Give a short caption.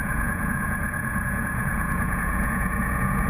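Motorcycle engine running as the bike rides along in a slow convoy, with a dense low rumble of engine and wind noise on the microphone. A thin whistle rides over it, slowly sliding up and down in pitch.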